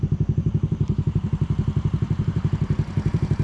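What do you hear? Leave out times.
Small step-through motorcycle engine running steadily while riding slowly, with a fast, even pulse.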